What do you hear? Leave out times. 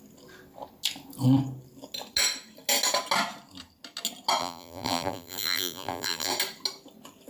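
Metal spoon and fork clinking and scraping on a ceramic plate during a meal of fried noodles, with chewing.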